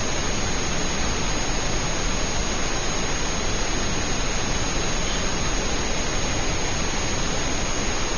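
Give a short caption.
Steady hiss with several faint constant high-pitched tones above it, unchanging throughout: background noise of an open recording microphone, with no distinct event.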